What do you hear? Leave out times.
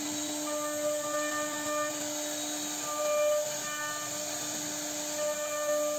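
CNC router spindle cutting a relief pattern into a wooden door panel: a steady whine over the hiss of the bit in the wood, its higher tones coming and going as the cut moves on.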